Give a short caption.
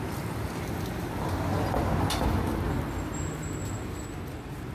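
City street traffic noise: a low rumble of passing vehicles.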